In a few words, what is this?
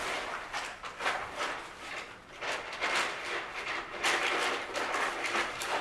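paper bag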